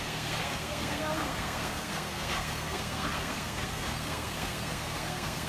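A boat engine running with a steady low hum, under water wash and wind on the microphone, with faint voices in the background.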